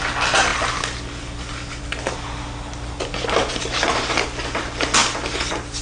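Light clicks and knocks of small kitchen items being picked up, moved and set down on a shelf, scattered irregularly, over a steady low hum.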